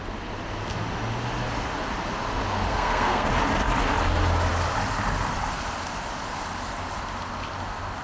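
A motor vehicle passing by on a city street: its noise swells to a peak about three and a half seconds in, then fades back into the general traffic hum.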